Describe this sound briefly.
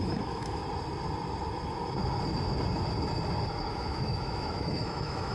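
Big pan of ramen soup boiling hard over a gas burner: a steady burner roar with bubbling, and a few light clicks.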